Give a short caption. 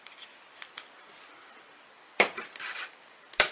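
Metal circular knitting needles clicking and tapping against each other as stitches are knit, in irregular sharp clicks.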